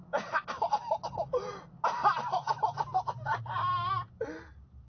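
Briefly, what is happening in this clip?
A man's loud wordless vocal outbursts in two runs.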